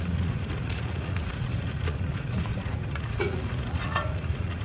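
Large whole prawns sizzling on a wire grill rack over an open fire, with scattered sharp crackles and light clicks as metal tongs turn them.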